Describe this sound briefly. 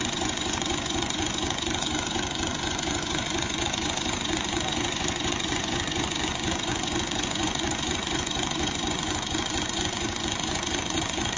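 Fiat 480 tractor's diesel engine running steadily with an even, fast pulse.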